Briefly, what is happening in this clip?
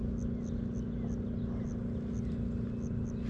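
A steady motor hum at a constant pitch.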